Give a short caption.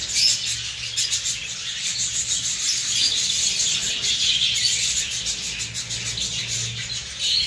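A flock of budgerigars chattering and chirping continuously, a dense, unbroken warbling chatter, with a few handling knocks and rubs against the clay nest pots.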